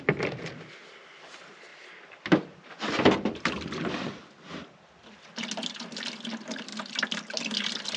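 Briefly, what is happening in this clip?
Water running from the spigot of a portable plastic water jug over potatoes and a tomato being rubbed clean by hand, splashing into a bucket below. A few knocks and clatters come first.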